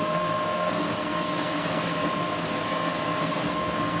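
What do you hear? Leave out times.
CNC stone machining center running: a steady high-pitched spindle whine over the hiss of its coolant water spray.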